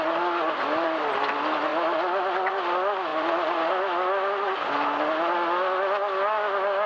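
Off-road race car's engine running hard, its pitch rising and falling with the throttle over a steady rush of road and wind noise, heard from a camera mounted on the car's nose.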